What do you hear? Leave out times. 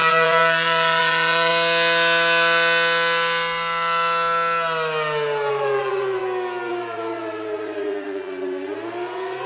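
ACA Allertor 125 rotating electromechanical siren with 9/12 port ratio, sounding the Attack wail as a two-note chord.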